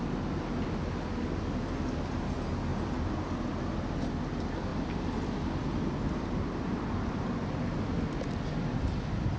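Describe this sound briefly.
Strong wind blowing on the microphone: a steady loud rush with a churning low rumble, rising and falling a little but never stopping.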